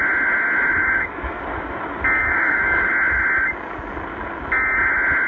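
NOAA Weather Radio SAME alert header: three identical buzzing data bursts, each about a second and a half long with a second's gap, played through a weather radio's speaker over a steady static hiss from weak long-distance reception. It marks the start of a new emergency alert.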